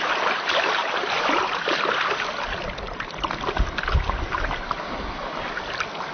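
A cooked mud crab being swished and rinsed in shallow water by hand: splashing and trickling water, with many small clicks as the shell is worked apart.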